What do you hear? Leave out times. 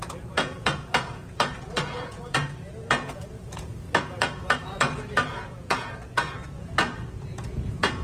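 Metal spatulas striking a large iron tawa griddle as fish is chopped and stirred for katakat.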